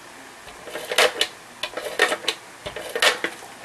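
Hands handling and pressing cardstock on a cutting mat: a few short, sharp taps and paper rustles, the loudest about three seconds in.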